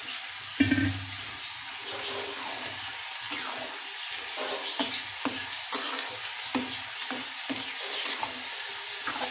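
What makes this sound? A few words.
spatula stirring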